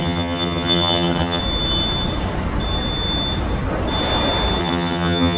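Pit-mounted hydraulic scissor lift lowering, with a steady low hum and a high-pitched warning beep repeating about once a second.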